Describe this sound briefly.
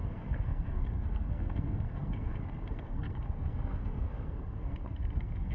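Mountain bike rolling fast down a dirt singletrack: a steady low wind rumble on the camera's microphone over tyre noise on the dirt, with scattered sharp clicks and rattles from the bike and trail.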